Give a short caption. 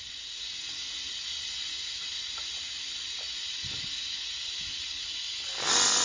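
Compressed air from an external compressor hissing into an oil burner, standing in for the burner's faulty built-in air pump.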